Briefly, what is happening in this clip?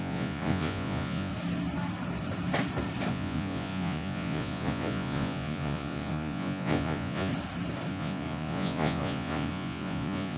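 A passenger train running, heard from inside an open-windowed coach: a steady rumble of wheels on rail with occasional sharp clicks.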